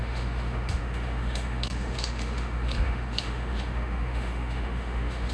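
A Chihuahua chewing a soft treat: a run of small, irregular wet clicks and crackles.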